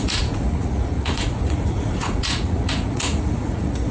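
Board game order tokens clicking as they are handled and set down on the board: about six light, sharp clicks spread out, the loudest near the start.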